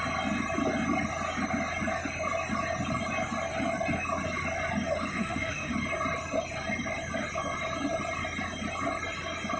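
Borewell drilling rig running steadily under load as it drills, with a shower of rock cuttings and muddy water falling around the drill rod at the wellhead.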